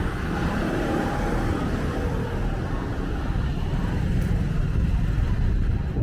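Street traffic rumble, swelling as a vehicle passes close near the end.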